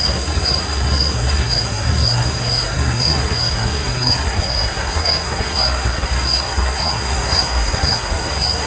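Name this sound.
cricket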